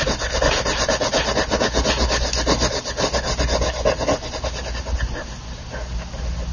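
Coloured pencil shading back and forth on paper: a faint, rhythmic scratching of several strokes a second that grows quieter about five seconds in.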